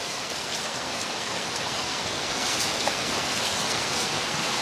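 Steady rush of a shallow mountain river running fast over boulders and rapids.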